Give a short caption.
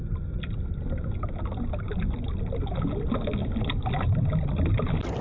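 Steady rushing noise of fast river water and wind on the microphone.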